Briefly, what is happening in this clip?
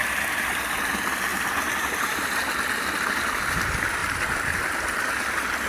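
Small forest brook running over stones: a steady rush and babble of water.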